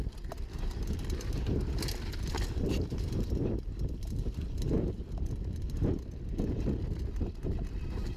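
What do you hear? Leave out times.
Downhill mountain bike, a Banshee Legend, rattling and knocking as it runs fast over a rough dirt trail, with tyre noise and a steady rumble of wind on the microphone.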